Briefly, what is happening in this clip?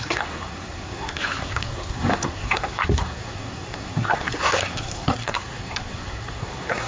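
Canoe being paddled: irregular splashes and sharp knocks from the paddle in the water and against the hull, over a faint steady low hum.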